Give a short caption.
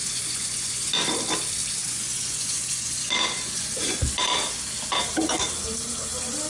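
Kitchen faucet running steadily into a stainless steel sink as dishes are rinsed under it.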